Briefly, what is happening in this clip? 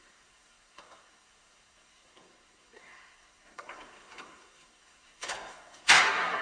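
Light clinks of a long pry bar against a Corvette's front suspension.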